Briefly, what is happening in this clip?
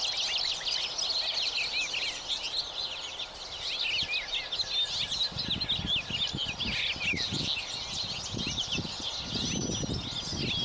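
A flock of American goldfinches twittering at a feeder: a continuous chatter of quick, high chirps.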